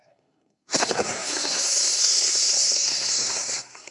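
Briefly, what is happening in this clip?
Rocket fireworks strapped to a ceiling fan's blades firing together: a dense, steady hiss with scattered sharp pops.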